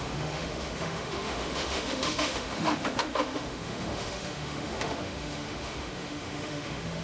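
Bowling alley pinsetter machine running as it resets a full rack of pins, a steady mechanical hum with a run of clattering clicks about two seconds in and a couple of single knocks later.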